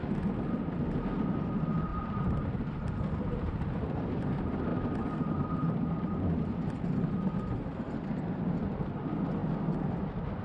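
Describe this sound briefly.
Wooden roller coaster train running on its wooden track: a loud, steady rumble of wheels on the rails.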